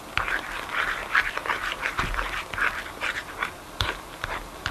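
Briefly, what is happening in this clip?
White foam being stirred and folded with a small pink stirrer in a glass baking dish: soft, wet squishing and crackling strokes coming irregularly.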